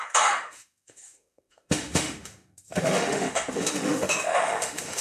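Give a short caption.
Kitchen storage containers clinking and rattling as they are handled. A few light clicks come first.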